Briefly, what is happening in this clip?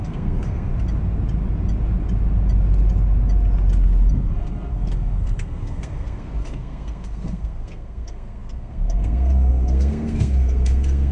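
Car driving in traffic, heard from inside the cabin: a steady low engine and road rumble with tyres on a wet road.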